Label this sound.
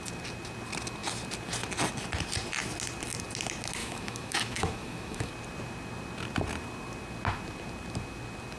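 paper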